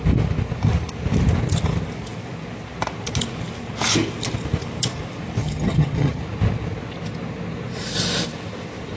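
Eating rice by hand: fingers mixing and scooping rice on a steel plate, with soft irregular thumps and clicks, then a mouthful being eaten with mouth noises and a short breathy rush about seven and a half seconds in.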